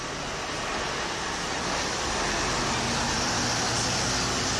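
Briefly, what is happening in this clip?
Highway coach's diesel engine pulling away from the stop and accelerating past, over street traffic.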